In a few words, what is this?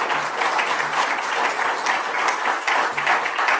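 applause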